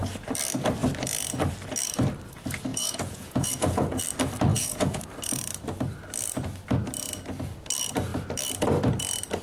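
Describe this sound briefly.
Ratchet wrench clicking in short, irregular runs as it swings back and forth, turning a large 32 mm socket to unscrew the oil filter housing cap.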